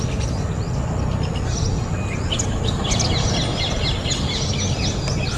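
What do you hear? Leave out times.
Birds chirping over and over in short, high calls, many close together, over a steady low background rumble.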